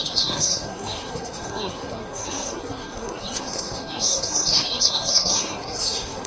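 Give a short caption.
Small songbirds singing and chirping.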